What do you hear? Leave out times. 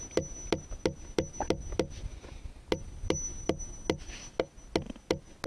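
Hammer driving a 1¾-inch steel fencing staple into the base of a wooden fence post.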